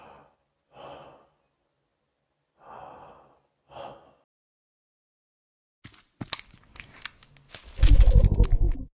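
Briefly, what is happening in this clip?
Four soft, tense breaths.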